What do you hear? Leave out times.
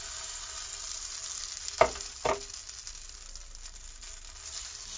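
Moong dal batter sizzling as it hits hot melted ghee in a pan.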